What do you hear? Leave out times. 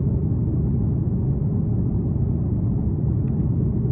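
Steady, loud cabin rumble inside an Airbus A330 airliner under way, from its jet engines and the airflow over the fuselage.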